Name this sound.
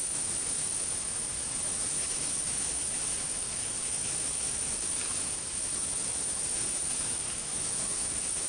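cricket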